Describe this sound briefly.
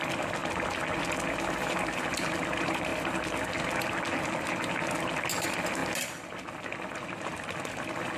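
Spiced fish stew bubbling steadily at a simmer in an open wok, as its liquid is cooked down.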